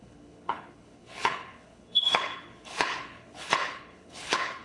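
Kitchen knife slicing half a red onion lengthwise: six strokes about three-quarters of a second apart, each a short swish through the onion ending in a sharp tap of the blade on the board.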